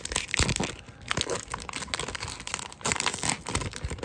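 Hockey card pack being torn open by hand, its wrapper crinkling and crackling in a dense, irregular run.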